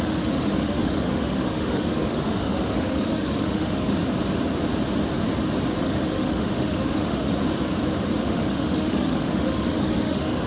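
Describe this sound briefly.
Fire engine's engine running steadily to drive its pump, mixed with the hiss of a hose stream spraying water.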